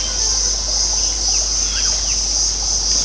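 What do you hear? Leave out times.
Cicadas calling in a continuous high shrill that pulses quickly and evenly.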